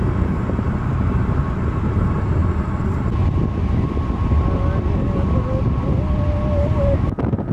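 Steady low rumble of road and engine noise inside a moving car, with a faint thin whine. Near the end it changes abruptly to a rougher, gusty noise.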